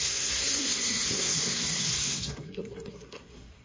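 Water from a single-lever mixer tap running into a vessel basin and down the drain, a steady rushing splash that is cut off abruptly when the tap is shut after about two and a half seconds.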